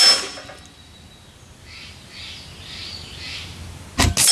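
Two shots from a Benjamin Armada semi-automatic regulated .22 PCP air rifle, about four seconds apart. Each is a sharp crack followed at once by a short ringing burst.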